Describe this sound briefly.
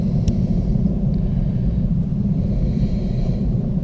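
A steady low rumble throughout, with a few faint, light clicks and scrapes of a screwdriver turning the cover screws on an outboard carburetor.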